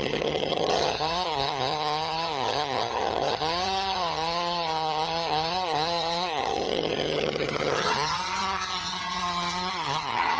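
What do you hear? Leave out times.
Two-stroke chainsaw engine blipping its throttle up and down.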